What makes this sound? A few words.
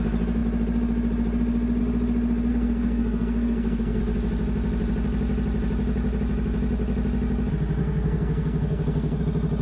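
motorcycle engine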